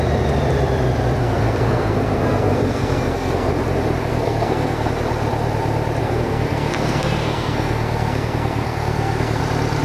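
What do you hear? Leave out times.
Kawasaki Ninja 1000 inline-four engine running steadily at low revs.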